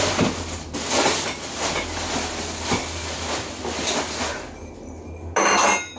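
Newly installed ceiling fan running: a steady low hum under an uneven rustle of moving air. About five and a half seconds in comes one short, loud clatter.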